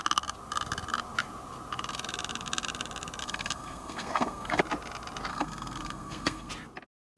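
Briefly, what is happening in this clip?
Fine scenic scatter (tile grout and earth blend) being sprinkled onto a model canal bed.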